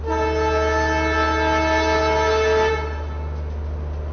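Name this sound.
train horn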